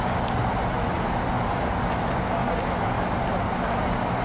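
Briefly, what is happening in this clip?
Steady outdoor city background noise: an even low rumble with a faint hum underneath.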